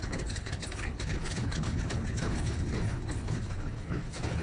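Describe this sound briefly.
Ghost train ride car running along its track: a steady low rumble broken by many sharp knocks and bangs.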